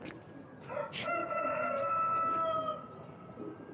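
A rooster crowing once: one long held call of about two seconds, starting about a second in.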